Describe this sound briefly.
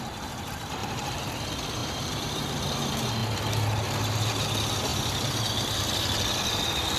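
Traxxas TRX-4 Sport RC crawler driving over a curb and dirt: its electric motor and gears whining while the tyres scrabble over dirt and concrete.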